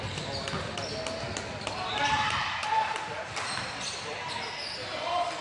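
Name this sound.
basketball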